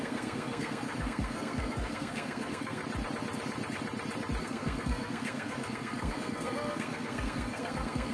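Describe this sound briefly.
Kuliglig (two-wheeled hand tractor) engine running steadily with a fast, even pulse.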